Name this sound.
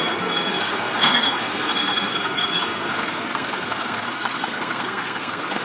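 reversing alarm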